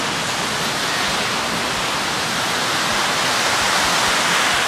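Ocean surf breaking on a sandy beach: a steady rush of waves that swells to its loudest about four seconds in.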